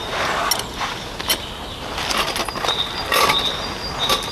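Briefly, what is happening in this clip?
Stainless steel folding wood stove (Bushbox XL) being handled and packed away.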